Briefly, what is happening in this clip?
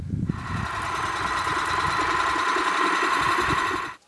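A small motor running with a steady whine.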